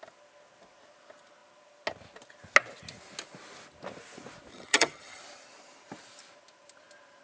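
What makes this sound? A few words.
hand tools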